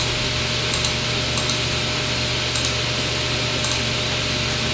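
Desktop PC's cooling fans, the GeForce 7900 GS graphics card's and the CPU cooler's, whirring steadily with a faint constant hum, with a handful of soft keyboard and mouse clicks scattered through it.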